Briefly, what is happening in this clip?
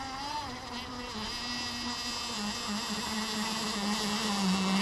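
Two-stroke nitro glow engine (Kyosho GT32 marine) of an RC boat running under way, set rich and loud.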